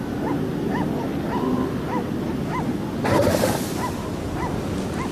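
Elephant seals calling: a string of short, high yelps a few times a second over the wash of surf, with a louder rough outburst about three seconds in.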